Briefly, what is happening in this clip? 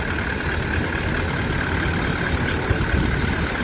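A vehicle engine idling steadily.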